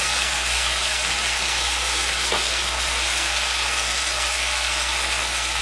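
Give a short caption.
Chicken pieces sizzling in hot oil and ghee in a frying pan while being stirred with a spatula.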